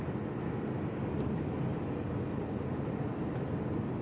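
Engine and road noise heard inside the cab of a moving HGV container lorry: a steady low drone.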